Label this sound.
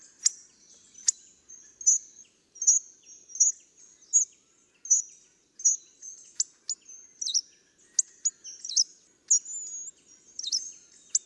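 hawfinch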